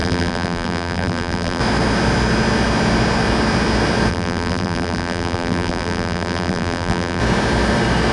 Kaohsiung Station - Station broadcast messages
Standing beside the air conditioning cooling tank, at night, Station broadcast messages, Sony ECM-MS907, Sony Hi-MD MZ-RH1
高雄市 (Kaohsiung City), 中華民國, 29 March, ~23:00